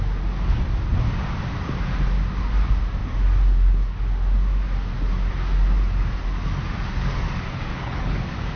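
Wind buffeting the microphone: a heavy low rumble that swells and dips unevenly, with a fainter hiss above it.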